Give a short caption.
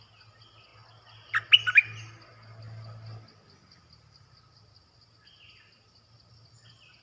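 A songbird calling in four short bursts of three to five quick, sharp notes, with a steady high-pitched buzz underneath.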